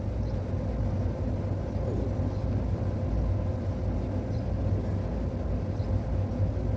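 Steady low rumble with a faint steady hum over it, and one short, faint falling exhale of effort about two seconds in.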